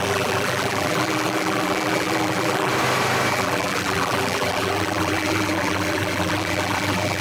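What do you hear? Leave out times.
Olive oil mill machinery running continuously: decanter centrifuges, separators and pumps together give a steady hum with several steady tones over a dense noise.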